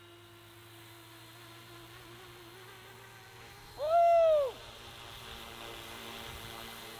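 Fly Wing FW200 electric RC helicopter spooling up: a steady motor and rotor hum that grows louder as it lifts off into a low hover. About three and a half seconds in, a loud short tone rises and then falls, lasting under a second.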